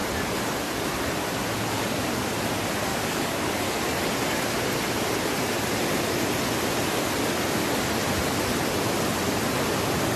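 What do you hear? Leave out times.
Waterfall pouring over a rock face onto boulders: a steady rush of falling water.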